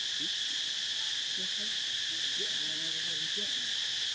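A steady, loud, high-pitched insect drone, with a few soft, short, wavering calls over it.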